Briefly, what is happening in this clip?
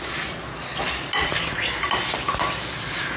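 Mutton head pieces sautéing in onion-tomato masala in a pressure cooker pot. A spatula stirs and scrapes through them, knocking sharply against the pot a few times over a steady sizzle.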